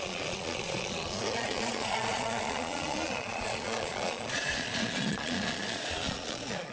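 Powelix countertop blender motor running, grinding whole shallots, garlic and candlenuts in oil and sweet soy sauce into a wet spice paste. Its pitch wavers as the load on the blades changes.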